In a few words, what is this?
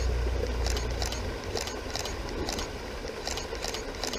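waterfall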